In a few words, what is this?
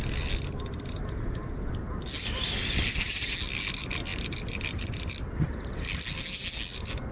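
fishing reel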